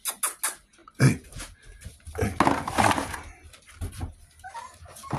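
A disposable aluminium foil pan of puppy mush being handled and set down, with a dense rustling clatter loudest about two and a half seconds in. Around it come sharp clicks and taps as the puppies move on the wooden floor.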